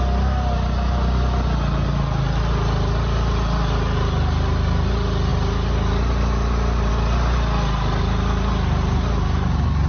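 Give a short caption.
Motorcycle engine running steadily while riding along a gravel track, with a heavy low rumble underneath.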